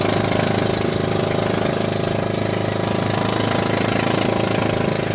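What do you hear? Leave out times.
Outrigger boat's engine running steadily under way, with water and wind rushing past the hull.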